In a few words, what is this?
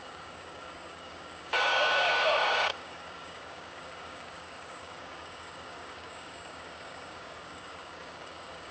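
radio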